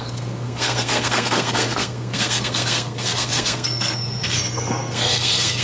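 Bristle paintbrush scrubbing oil paint across a stretched canvas in short repeated strokes, faint, blending the paint.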